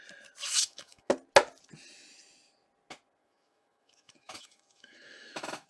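Handling of a hard plastic trading card case: two sharp plastic clacks about one and a half seconds in, with softer clicks and brief rustling of cards and packaging around them.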